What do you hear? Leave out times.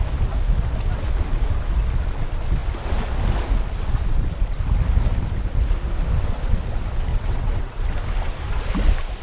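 Waves washing onto a rhodolith gravel beach.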